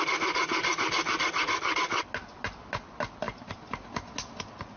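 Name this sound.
saw and knife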